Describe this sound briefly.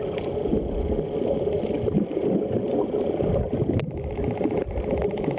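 Underwater ambience: a muffled rush of water with a steady hum and a fast, even pulsing.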